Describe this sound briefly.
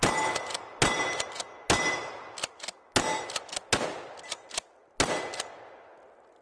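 Remington 870 DM 12-gauge pump-action shotgun being readied with a few light metallic clicks.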